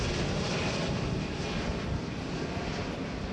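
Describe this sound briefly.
Airbus A380-800's four Rolls-Royce Trent 900 turbofans at takeoff climb power as the airliner passes overhead: a loud jet roar with a whining tone that slides slowly downward.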